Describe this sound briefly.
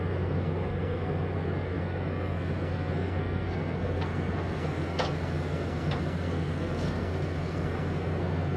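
Diesel engine of a tracked rock drill rig running steadily with a deep hum as the machine crawls slowly onto a steel trailer deck.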